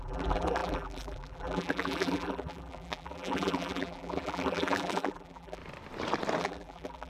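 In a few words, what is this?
dragging bag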